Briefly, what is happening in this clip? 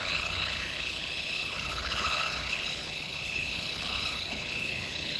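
Dual-action polisher buffing a truck's painted fender, its motor whining steadily and wavering in pitch.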